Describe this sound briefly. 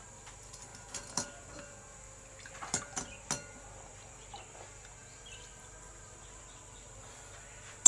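Small metal parts of a dismantled refrigerator compressor being washed by hand in gasoline in the compressor's steel shell.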